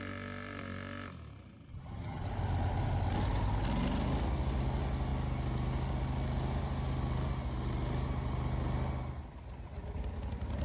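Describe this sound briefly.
Mud motor on a small flat-bottom boat running under power, with its spray pushing up a wake.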